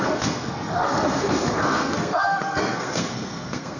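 Gloved punches landing on a leather heavy bag, a series of sharp thuds, mixed with a few short high-pitched sounds, one near the start and one about two seconds in.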